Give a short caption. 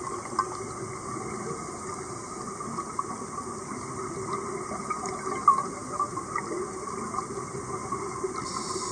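Underwater ambience heard through a camera's waterproof housing: a steady muffled hiss with faint scattered ticks.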